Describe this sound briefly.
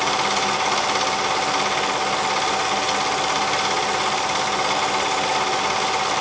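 A small machine running steadily: a fast, even mechanical clatter with a constant whine over it.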